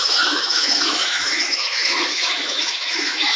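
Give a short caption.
Warner & Swasey turret lathe drilling through a plate in its spinning chuck under flood coolant: a steady rush and splash of coolant over the chuck, drill and chips.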